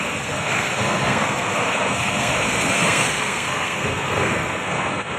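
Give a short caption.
A multi-storey concrete hotel building collapsing into a flood-swollen river.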